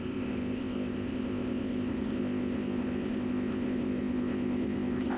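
Steady hum of a running electric machine: a constant low drone with even overtones over a fan-like rush.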